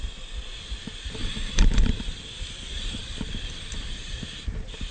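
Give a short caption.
BMX bike rolling over pavement, heard through an action camera: wind buffeting the microphone and a rumble from the tyres, with a few heavier jolts.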